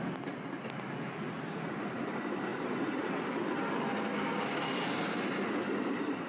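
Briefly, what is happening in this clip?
Metra commuter train of bilevel coaches passing close by, a steady rush of wheels on rail with sharp clacks over rail joints.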